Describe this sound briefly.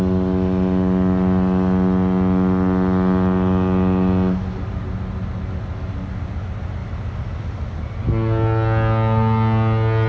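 Container ship's horn sounding long, deep, steady blasts.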